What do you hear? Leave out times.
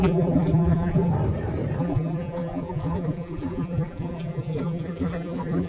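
Engine and road noise heard from inside a moving car's cabin.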